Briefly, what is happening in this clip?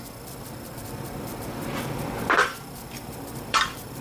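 Steel plates and clamps clinking and knocking against a steel I-beam as a bracket is positioned and clamped: about nine sharp metal clinks, spaced irregularly.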